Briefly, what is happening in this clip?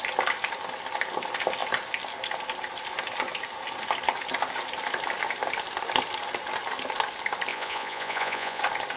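Starch-coated chicken pieces deep-frying in hot oil.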